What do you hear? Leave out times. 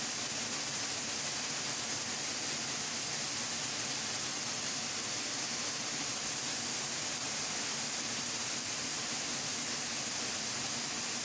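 Steady rush of water from a small waterfall pouring into a rocky pool.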